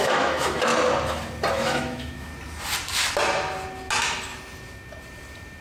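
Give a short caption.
Scattered metallic clicks and clanks, a few ringing briefly, as a steel exhaust spring is stretched and hooked across a side-by-side's exhaust pipe joint with channel-lock pliers.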